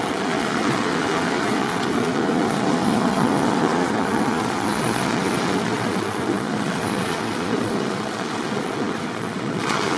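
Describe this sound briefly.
Small waves lapping and breaking gently on a seaweed-covered shore: a steady wash that swells and eases a few times, with some wind on the microphone.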